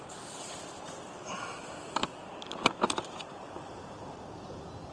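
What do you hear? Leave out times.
Handling noise from fishing tackle and a freshly landed fish: a few sharp clicks and knocks over a steady background hiss.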